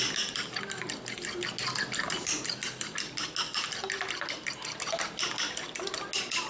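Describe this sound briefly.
A metal fork beating eggs and brown sugar in a ceramic bowl, clinking rapidly and unevenly against the bowl's sides.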